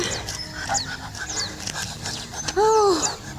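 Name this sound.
dog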